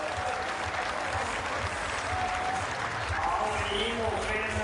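Stadium crowd applauding, with a public-address announcer's voice coming in over the applause in the second half.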